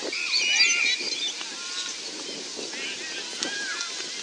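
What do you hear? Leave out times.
High-pitched women's shouts and calls across an open football ground during play.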